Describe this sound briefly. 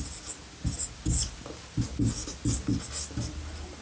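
Marker pen writing on a whiteboard.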